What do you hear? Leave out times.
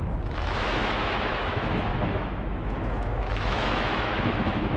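Fireworks bursting in rapid barrages: a continuous rumble of explosions and crackling.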